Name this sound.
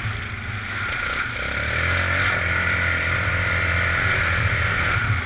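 ATV engine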